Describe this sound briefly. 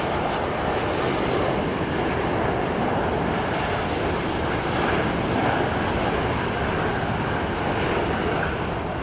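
Airbus A350-1000 airliner on final approach with gear down.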